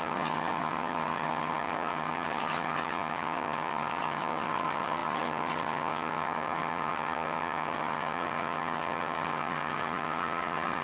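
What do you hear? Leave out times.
JR Central 211 series 5000-subseries electric multiple unit running along the track at steady speed, heard from the cab: an even running noise with a steady whine.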